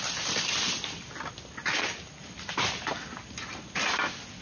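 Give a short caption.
Insects droning steadily at a high pitch.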